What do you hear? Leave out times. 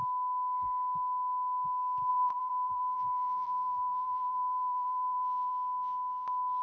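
A steady, high-pitched pure sine tone that does not waver, a ringing-in-the-ears effect.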